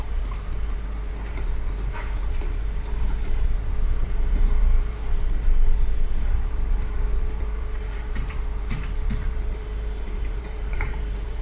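Irregular clicking of a computer mouse and keyboard, some clicks in quick pairs, over a steady low hum.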